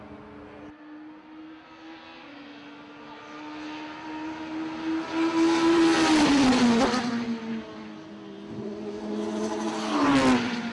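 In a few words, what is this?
race car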